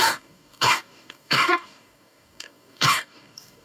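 A woman coughing in a fit of short, harsh coughs, four of them over about three seconds.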